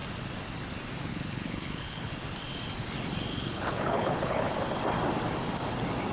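Thunderstorm: steady rain with a low rumble of thunder and a few sharp drips, the rain swelling briefly about three and a half seconds in.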